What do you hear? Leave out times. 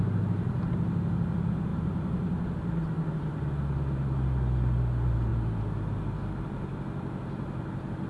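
Supercharged 6.2-litre Hemi V8 of a Hellcat Redeye idling and creeping along, heard from inside the cabin.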